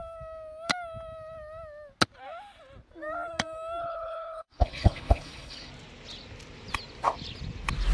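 A rooster crowing twice, each crow a few short wavering notes ending in a long held call. After an abrupt cut, scattered sharp knocks and clatter sound over a steady hiss, with a loud thump near the end.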